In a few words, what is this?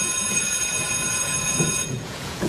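bell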